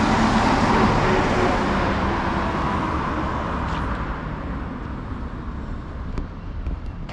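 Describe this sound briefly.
Street traffic: motor vehicles driving past over a steady low rumble.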